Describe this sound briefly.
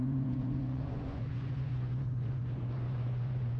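Yamaha MT-09 motorcycle's three-cylinder engine through an aftermarket M4 exhaust, under way at a mostly steady pitch with two long rises in pitch under throttle, each ending in a quick drop at a gear change, over a steady rush of wind noise.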